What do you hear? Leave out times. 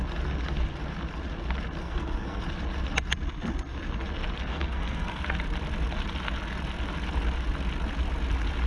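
Mountain bike's knobby tyres rolling fast downhill over a gravel track: a steady crunching hiss with scattered clicks of stones.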